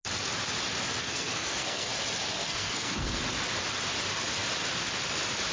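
Steady rain falling, with storm runoff streaming down a metal rain chain from the gutter; the rain starts abruptly after a short silence. A brief low thump comes about two and a half seconds in.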